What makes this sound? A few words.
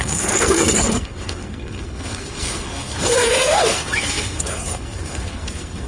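zipper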